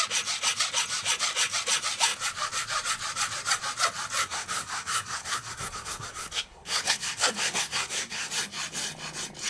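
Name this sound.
hand saw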